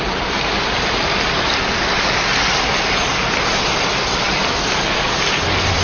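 Garden hose spray nozzle spraying water onto a car wheel and tire, a steady hiss of water, rinsing off diluted Simple Green cleaner.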